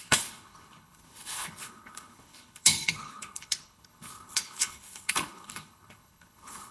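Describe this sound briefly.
A ratcheting torque wrench and socket tightening the rear differential cover bolts, in a cross pattern to their final torque: short bursts of ratchet clicks and metal clinks with pauses in between.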